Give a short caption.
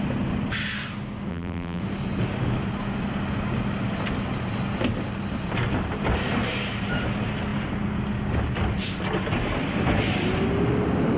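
Mack automated side-loader garbage truck working at the curb: its diesel engine and hydraulics run steadily while the arm lifts and tips a wheeled trash cart, with air-brake hisses and clunks along the way.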